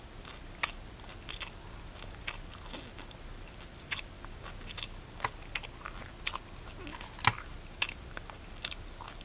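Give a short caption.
Close-miked chewing and biting of bulgogi gimbap (rice, seaweed, crunchy vegetables and beef): faint, irregular wet mouth clicks and small crunches.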